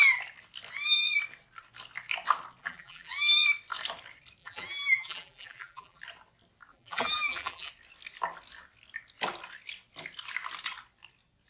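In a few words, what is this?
kitten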